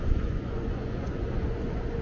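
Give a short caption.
Wind rumbling on a small camera microphone carried on a moving bicycle, over city street traffic.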